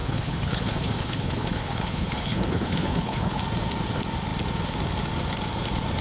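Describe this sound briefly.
Motorcycle engines running steadily with wind noise, over the quick clatter of running bulls' hooves on the tarmac road, with people's voices in the mix.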